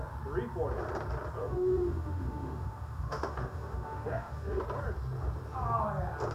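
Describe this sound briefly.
Rod hockey table game in play: player rods rattling and the puck clicking against the rods and boards, with a few sharp clacks.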